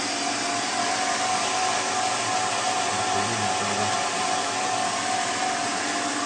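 Pedrollo JSWm 15MX self-priming jet pump station running with a steady whine and hiss. It runs but does not build pressure, a fault later traced to the impeller rubbing.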